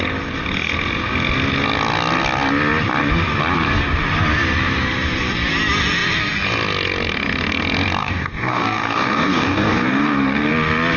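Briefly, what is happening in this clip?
Motocross bike engine at race pace, its revs rising and falling again and again, heard from an on-board camera under steady wind hiss.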